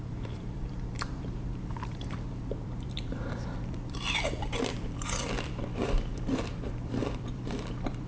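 Close-miked chewing of raw peeled sugarcane: crisp, juicy crunches of the fibrous cane, with a burst of louder crunching around the middle and quieter chewing clicks either side. A steady low hum runs underneath.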